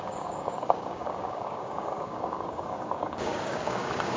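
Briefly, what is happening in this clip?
Outdoor ambience.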